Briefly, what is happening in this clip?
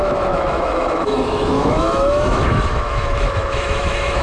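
E-Ride Pro SS electric dirt bike's motor and drivetrain whining while riding.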